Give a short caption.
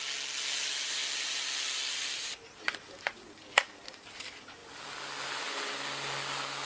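Kärcher electric pressure washer running steadily: the motor-driven pump hums under the hiss of the high-pressure water spray.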